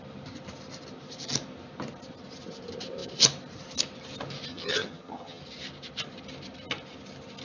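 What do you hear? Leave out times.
Paper notgeld banknotes being handled by fingers: faint rustling and scraping with a few scattered sharp ticks, as a note stuck to another is worked apart.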